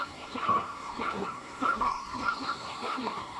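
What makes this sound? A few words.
animal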